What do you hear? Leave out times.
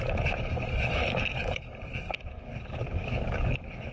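Wind buffeting the microphone of a handlebar-mounted camera as a cyclocross bike rides over bumpy wet grass and mud, with steady tyre and rolling noise and many small knocks and rattles as the bike jolts. The noise eases briefly a few times, as the rider slows.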